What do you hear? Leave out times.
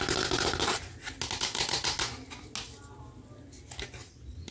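Plastic toy kitchen pieces and their wrapping being handled: several bursts of fast crackling and rattling.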